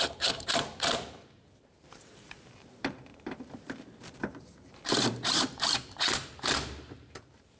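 Hand ratchet snugging up the wiper transmission's mounting bolts: two runs of about five quick ratcheting strokes, a few seconds apart, with a few lighter clicks between.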